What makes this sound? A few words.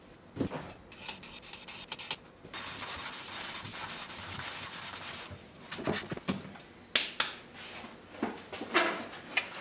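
motor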